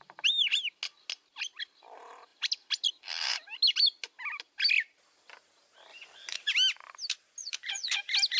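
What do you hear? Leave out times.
Common myna singing: a varied, busy run of looping whistled notes, sharp clicks and harsh rasping notes. It breaks off briefly.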